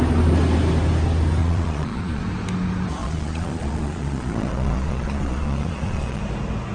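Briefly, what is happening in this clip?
Harley-Davidson Nightster 975's Revolution Max V-twin running through a custom exhaust, its engine speed rising and falling.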